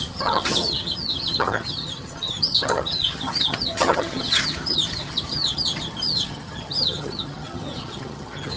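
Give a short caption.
A brood of young chicks peeping continuously.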